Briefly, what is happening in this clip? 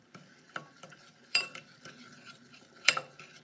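A metal spoon stirring and scraping round a bowl of melted cocoa butter and shea butter, in runs of quick strokes with small clinks against the bowl.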